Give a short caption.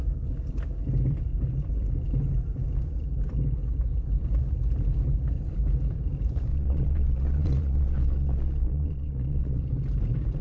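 Inside a car's cabin while it drives slowly along a rough dirt road: a steady low rumble of engine and tyres, with small knocks and rattles scattered through it.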